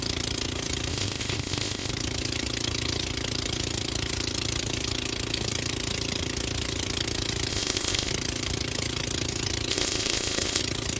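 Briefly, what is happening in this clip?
Motor of the boat towing a banana boat, running steadily at speed, with a steady hiss over it.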